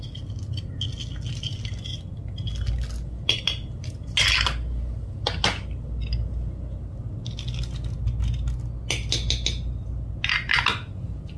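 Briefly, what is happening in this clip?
Slime mixed with mini balls being squished and stretched by hand: scattered sticky clicks, pops and crackles.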